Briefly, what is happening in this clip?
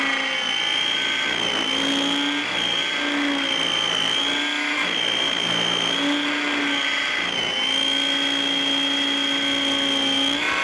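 RC aircraft motor and propeller running under power in flight, heard close up from the airframe: a steady high whine that dips briefly in pitch a few times as the throttle changes.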